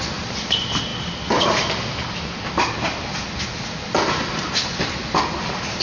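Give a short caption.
Tennis rally on an indoor court.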